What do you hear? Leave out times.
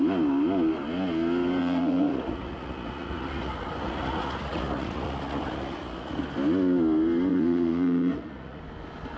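Off-road vehicle engine running on a trail, revving up and down with the throttle.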